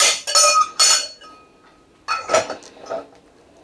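Glasses and dishes clinking in a dishwasher rack: three sharp clinks in the first second, one leaving a brief ringing tone, then a few fainter clinks.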